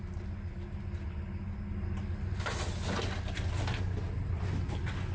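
A steady low hum, with a few scuffs and knocks about three seconds in, like footsteps and handling in a bare steel cabin.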